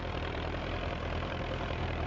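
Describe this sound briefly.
Belarus 1025 tractor's turbocharged four-cylinder diesel engine running steadily under load while pulling a tillage implement through the soil, a deep unbroken drone.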